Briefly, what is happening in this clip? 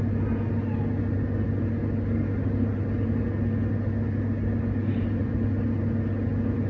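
A steady low hum that never changes in level.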